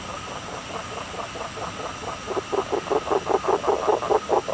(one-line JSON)
{"title": "種瓜路桃米里, Puli Township, Taiwan - Frog Sound", "date": "2016-07-14 01:09:00", "description": "Stream, Frog Sound\nZoom H2n MS+XY", "latitude": "23.95", "longitude": "120.91", "altitude": "546", "timezone": "Asia/Taipei"}